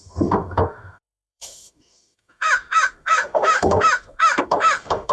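Crows cawing: a quick run of about ten calls, some four a second, starting about two and a half seconds in.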